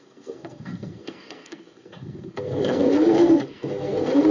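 Janome 725s sewing machine stitching in two short bursts, the first starting about two and a half seconds in and the second a moment after a brief pause, its motor pitch wavering up and down with speed. Before that come faint rustles of knit fabric being handled.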